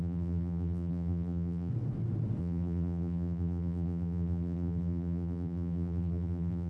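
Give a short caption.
Steady low drone of engine and airflow noise heard inside the passenger cabin of an Airbus A330-200 in flight.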